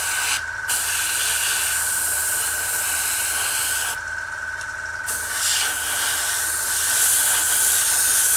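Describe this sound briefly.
Airbrush hissing steadily as it sprays paint.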